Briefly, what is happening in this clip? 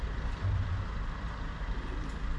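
Steady low rumble of distant road traffic, with a few short sharp clicks.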